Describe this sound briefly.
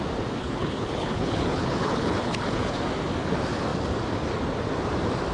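Surf washing against a rocky shore, a steady rushing noise with wind on the microphone.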